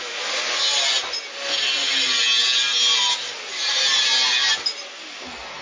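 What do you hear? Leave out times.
Angle grinder with a cut-off disc cutting into steel angle profile clamped in a bench vise.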